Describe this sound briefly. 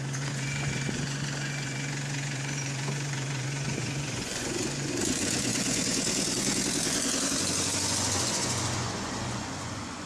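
Single-deck diesel bus engine idling with a steady low hum.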